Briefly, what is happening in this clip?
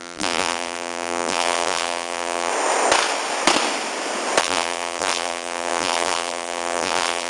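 Pressurised white-powder discharge, most likely a dry-chemical fire extinguisher emptying: a steady hiss, with many sharp cracks at uneven intervals over it.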